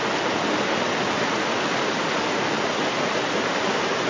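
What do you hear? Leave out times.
Small mountain waterfall spilling into a rocky pool: a steady, even rush of water.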